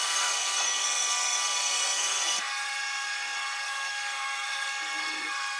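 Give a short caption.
Metal lathe running with its chuck spinning: a steady whine of several high tones from the motor and drive.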